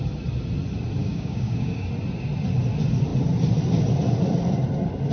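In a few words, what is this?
vehicle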